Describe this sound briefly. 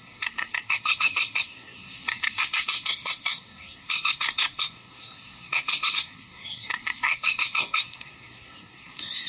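Common moorhen calling.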